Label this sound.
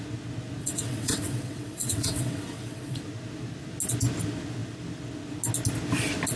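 mouse clicks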